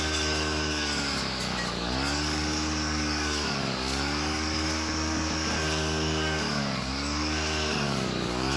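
Gas brush cutter fitted with a saw blade running at high revs, its engine pitch sagging and recovering about four times as the blade bites into thick brush and weeds.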